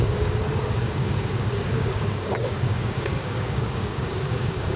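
A golf iron strikes a ball off the turf: a single sharp click about two and a half seconds in, followed by a fainter click under a second later. A faint steady hum runs underneath.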